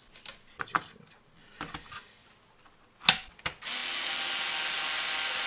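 A few clicks and knocks of parts being handled inside a steel PC case, the loudest about three seconds in. Then a cordless drill-driver starts about three and a half seconds in and runs steadily, driving a screw.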